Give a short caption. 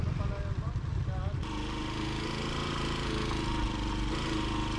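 Single-cylinder Honda TMX125 motorcycle engine idling with a low, uneven putter.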